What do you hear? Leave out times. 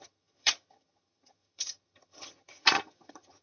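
Close-up handling of a plastic computer mouse being taken apart with a small screwdriver: scattered clicks, taps and scrapes of plastic and metal.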